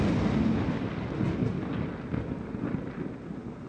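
A loud thunderclap rumbling on and slowly fading, with crackles through the rumble.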